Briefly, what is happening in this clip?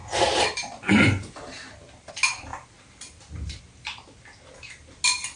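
Metal spoons and chopsticks clinking against ceramic bowls during a meal of ramyeon, in many short, ringing clinks, with a few longer noisy stretches of eating and sipping broth from the bowls.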